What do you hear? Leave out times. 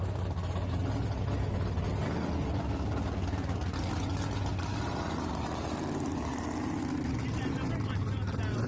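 Drag race car's engine idling loudly and steadily through open exhaust headers, just after being started.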